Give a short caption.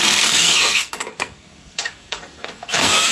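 Cordless DeWalt impact driver run in two short bursts.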